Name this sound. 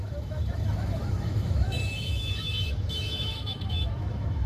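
car horn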